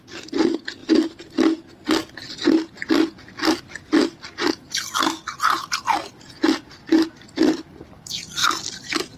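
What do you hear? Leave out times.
Hard clear ice being bitten and chewed.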